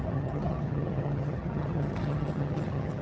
Bei den St. Pauli-Landungsbrücken, Hamburg, Deutschland - St. Pauli Elbe Tunnel, entrance area
Old Elbe Tunnel or St. Pauli Elbe Tunnel (German: Alter Elbtunnel colloquially or St. Pauli Elbtunnel officially) which opened in 1911, is a pedestrian and vehicle tunnel in Hamburg. The 426 m (1,398 ft) long tunnel was a technical sensation; 24 m (80 ft) beneath the surface, two 6 m (20 ft) diameter tubes connect central Hamburg with the docks and shipyards on the south side of the river Elbe. This was a big improvement for tens of thousands of workers in one of the busiest harbors in the world.
(Sony PCM D50, Primo EM272)